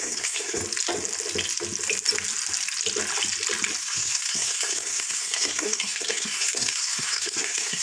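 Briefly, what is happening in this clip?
Cauliflower pakoras deep-frying in hot oil in a kadai: a steady sizzle with dense crackling.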